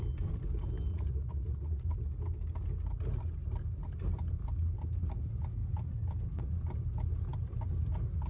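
Horse's hooves clip-clopping on asphalt in a steady, even rhythm of about three beats a second as it pulls an Amish buggy. Under the hoofbeats is the steady rumble of the moving buggy's wheels on the road.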